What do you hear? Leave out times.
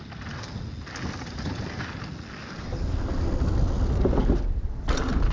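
Mountain bike running down a dirt trail: tyres rolling over the dirt and the bike rattling over bumps, with wind buffeting the action camera's microphone.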